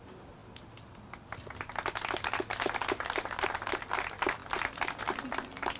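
A small audience applauding with many separate, distinct hand claps. The applause starts about one and a half seconds in and grows fuller.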